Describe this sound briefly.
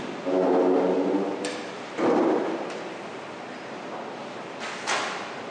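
Background noise of a large, echoing meeting hall, with scattered light knocks and clicks from handling papers and objects on tables.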